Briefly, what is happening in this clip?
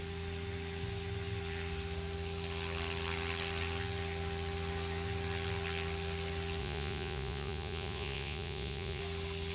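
Align T-Rex 500 electric RC helicopter hovering low, running steadily: a high whine over a lower rotor hum, swelling and easing slightly as it holds its hover.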